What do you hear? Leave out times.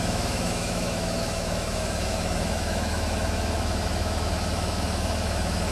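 Suzuki Burgman UH125 scooter's 125cc single-cylinder four-stroke engine idling steadily.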